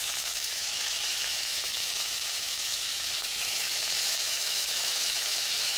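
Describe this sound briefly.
Diced onion and minced garlic sizzling in hot bacon drippings in a frying pan.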